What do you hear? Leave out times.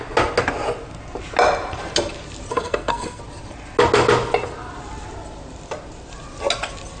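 Wooden spatula stirring thick spiced masala in a pressure cooker, scraping and knocking against the metal pot in irregular clinks and taps.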